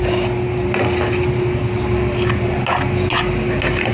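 A metal fork stirring fermented fish paste in a plastic tub, with scattered light clicks and taps of the fork against the tub, mostly in the second half. A faint steady hum runs underneath.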